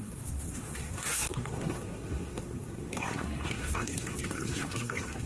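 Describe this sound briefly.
Water splashing and dripping in a wok as skinned snakes are dipped in and lifted out to be washed.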